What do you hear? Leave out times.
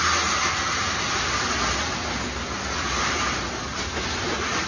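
Wood pellets pouring from a sack into the top hopper of a Solzaima pellet boiler.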